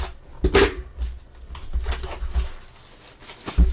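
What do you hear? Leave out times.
A cardboard Donruss trading-card retail box and the card packs inside it being handled.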